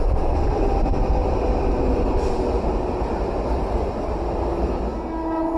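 Pink Medha EMU local train rolling into the station with a low, steady rumble that slowly fades. About five and a half seconds in, a train horn sounds one short note.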